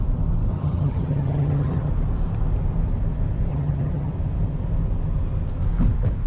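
Car rolling slowly with its side window open: a steady low rumble of wind and road noise, with a couple of faint clicks about five and a half seconds in.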